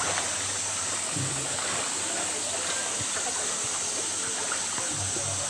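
Water splashing and sloshing as a polar bear swims, pushing a blue plastic toy through the pool, over a steady rush of flowing water.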